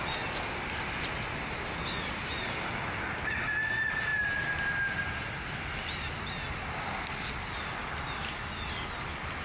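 Steady outdoor background hiss with faint short bird chirps coming in pairs every two to three seconds, and a single held, slightly falling tone lasting about two seconds near the middle.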